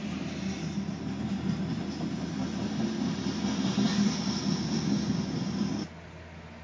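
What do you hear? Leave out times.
Coal train's hopper cars rolling past, a steady rumble of wheels on rail, played through a computer's speaker.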